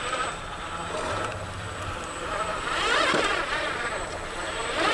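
Electric motor and drivetrain of a 1/10-scale RC crawler truck whining, rising and falling in pitch as the throttle is worked. A sharp knock comes a little past halfway.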